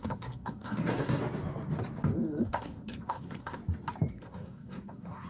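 Puppies playing, with low grumbling growls and whines, scattered clicks and knocks, and one sharp knock about two seconds in. It quiets down near the end.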